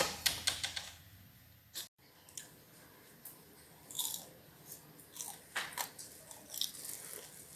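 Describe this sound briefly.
A cat crunching and chewing dry food.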